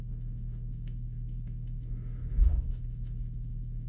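Two cats licking a lickable treat from a hand-held squeeze tube: soft, scattered clicking laps. One dull thump comes about two and a half seconds in.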